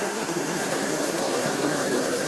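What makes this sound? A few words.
machinery hiss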